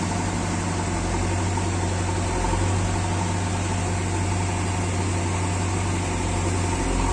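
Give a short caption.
JCB 3DX backhoe loader's diesel engine running with a steady low drone while the backhoe arm digs and swings sand.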